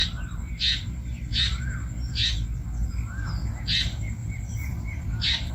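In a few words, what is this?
bird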